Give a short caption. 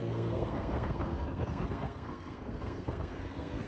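Scooter engine running under way, its pitch rising and falling as the throttle changes, with wind noise on the microphone.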